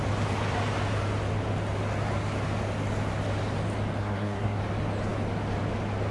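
Steady low hum of a docked cruise ship's machinery, with an even rushing noise over it.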